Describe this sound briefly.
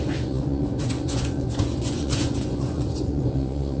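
Hands rubbing and pressing on a stack of thin baklava dough sheets: soft scattered rustles and light clicks over a steady low hum.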